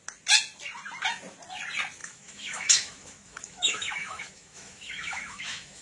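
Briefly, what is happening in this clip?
Budgerigar chirping and squawking in short, irregular bursts.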